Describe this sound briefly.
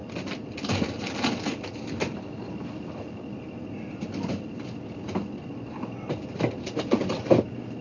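Scattered knocks, clicks and rustling of bags from someone moving about unseen while putting away groceries.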